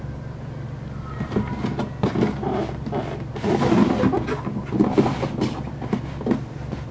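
Hands handling a cardboard shoe box holding sneakers: irregular rustling and scraping with small knocks, loudest midway, over a steady low hum.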